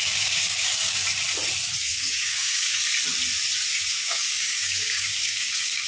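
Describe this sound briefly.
Turmeric-coated pieces of catla fish frying in hot oil in a kadai, sizzling with a steady high hiss. There are a few light knocks from the spatula in the pan.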